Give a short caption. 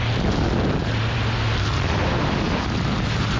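Loud, steady rush of wind from a combat freefall jump, buffeting the microphone of a camera worn by a jumper.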